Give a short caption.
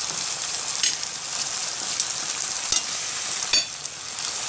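Chicken thighs and sliced mushrooms sizzling steadily in a pan of white wine sauce. A spatula gives about five sharp knocks against the pan.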